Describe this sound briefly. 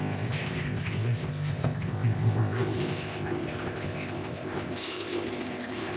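Electric garage door opener motor running with a steady hum as it lowers a sectional garage door along its tracks.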